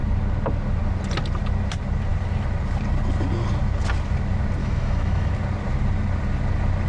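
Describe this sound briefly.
Kenworth truck's diesel engine idling steadily, heard from inside the cab while the truck sits stopped in traffic.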